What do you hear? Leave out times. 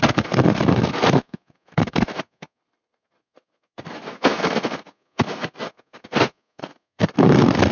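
Harsh crackling distortion in irregular bursts, cutting out to silence several times.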